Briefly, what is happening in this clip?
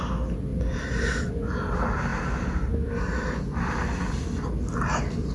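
A person blowing on a forkful of hot, fresh-from-the-oven chicken enchilada to cool it, in a run of short breathy puffs.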